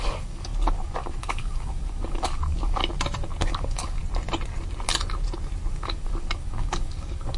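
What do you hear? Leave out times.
A person biting into and chewing soft round red buns close to the microphone: a dense run of short mouth clicks and bites over a steady low hum.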